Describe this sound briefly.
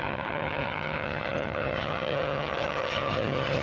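Bombardier CRJ-200 regional jet with twin rear-mounted General Electric CF34 turbofans passing close on landing approach.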